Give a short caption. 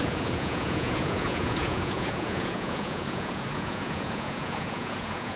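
Steady rain falling, an even hiss with scattered drip ticks, picked up by a phone's microphone.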